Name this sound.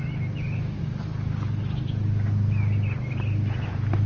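bird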